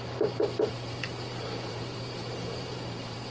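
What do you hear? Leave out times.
Sharp plastic clicks from a Sony Ericsson W880i phone being handled and turned over in the hand.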